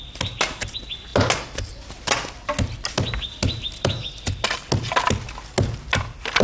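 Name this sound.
chopping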